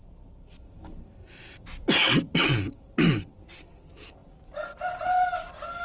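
Red junglefowl cock calling: three loud, harsh calls falling in pitch in quick succession, then a steadier, higher call broken into a few parts near the end.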